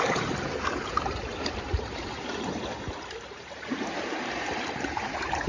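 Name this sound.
water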